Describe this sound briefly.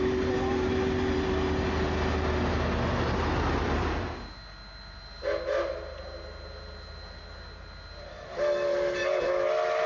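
A long Union Pacific passenger train running past on the rails.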